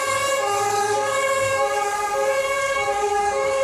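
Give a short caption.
Two-tone siren of a fire brigade command car on an emergency run, switching steadily back and forth between a high and a low note over traffic noise.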